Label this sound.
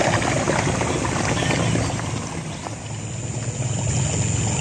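flowing water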